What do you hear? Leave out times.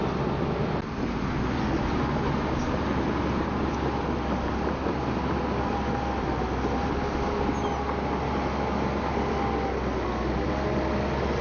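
Shantui crawler bulldozer's diesel engine running steadily under load, with the rattle of its tracks, as the blade pushes a pile of soil.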